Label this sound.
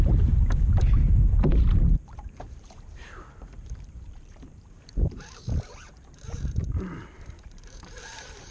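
wind noise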